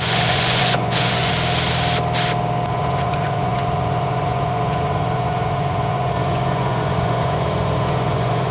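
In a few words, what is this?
machine hum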